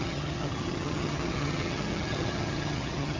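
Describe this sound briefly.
ATV quad bike engines running as two quads ride along a gravel track.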